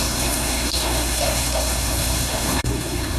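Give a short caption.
Pumpkin sesame balls frying in a pan of hot oil: a steady sizzle.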